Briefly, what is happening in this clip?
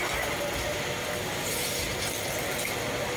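Water from a garden hose spraying and spattering onto an elephant's back, a steady hiss of water with a few brief sharper sounds.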